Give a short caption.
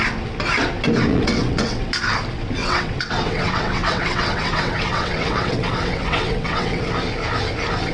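Thick masala paste sizzling and bubbling in a steel kadhai as it cooks down, with a metal ladle stirring and scraping against the pan in irregular clicks and scrapes.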